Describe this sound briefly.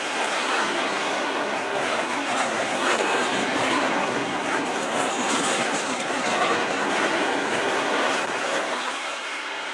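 Double-stack intermodal freight train rolling past at close range: steel wheels of the container well cars rumbling and clattering on the rail.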